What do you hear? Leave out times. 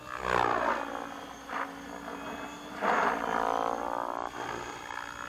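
Align T-Rex 700X electric RC helicopter in flight at a low 1,700 rpm headspeed: a steady rotor hum over the whine of its 850MX brushless motor.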